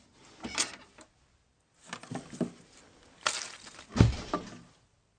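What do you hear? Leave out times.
Scattered handling noises.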